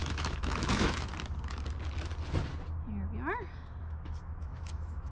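Crinkling and rustling of a seed packet being handled for about two and a half seconds, followed by a short vocal sound about three and a half seconds in.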